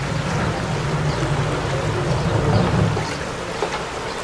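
Diesel engine of a backhoe loader running with a steady low drone that eases off after about three seconds, over the rush of floodwater flowing across the road.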